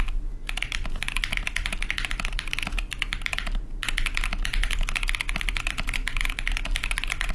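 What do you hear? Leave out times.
Fast, continuous typing on a TOFU65 mechanical keyboard fitted with Alpaca V2 linear switches and PBT keycaps, a dense run of key clacks with a couple of brief pauses.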